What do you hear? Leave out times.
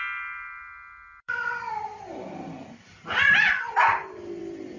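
A bright chime rings out and fades away.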